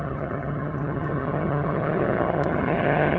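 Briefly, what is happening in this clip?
Harrier jump jet's Rolls-Royce Pegasus turbofan, a steady jet rush growing louder as the aircraft approaches.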